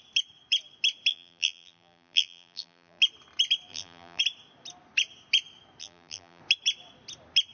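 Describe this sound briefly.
A pair of Eurasian oystercatchers calling loudly and continuously.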